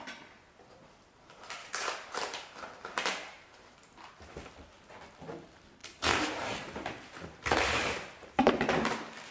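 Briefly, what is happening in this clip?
Plastic packaging crinkling and rustling in irregular bursts as a laptop's AC adapter and its cord are unwrapped.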